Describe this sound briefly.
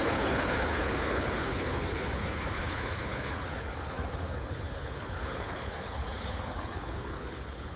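Jet airliner taking off: the engines spool up with a rising whine.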